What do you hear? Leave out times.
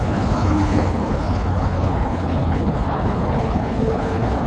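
Steady, loud interstate traffic: cars and trucks passing close by at highway speed, with the roar of tyres and engines.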